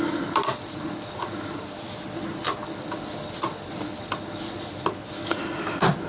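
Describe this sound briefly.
Steel parts of a lathe live centre clinking as a greased bearing is handled and set by hand into its housing: a few separate sharp clicks.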